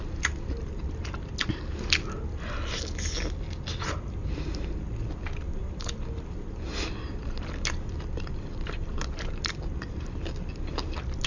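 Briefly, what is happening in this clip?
Close-miked mouth sounds of a person eating rice with palava sauce and chicken drumstick by hand: chewing and biting, with wet smacks and sharp clicks scattered throughout.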